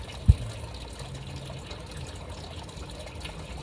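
Steady rushing background noise, like running water, with one short low thump about half a second in.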